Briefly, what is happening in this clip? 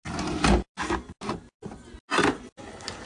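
Small hard objects being handled and set down on a hard surface: irregular clicks, taps and knocks, some single and some in quick clusters of a few.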